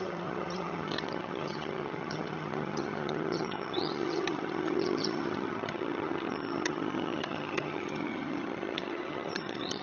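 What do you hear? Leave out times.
Street ambience: a running engine's steady hum that shifts slowly in pitch, a few short bird chirps, and scattered sharp clicks.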